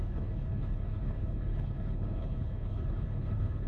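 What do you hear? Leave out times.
Helicopter in flight: a loud, steady drone of rotor and engine, with a few faint steady whining tones above it.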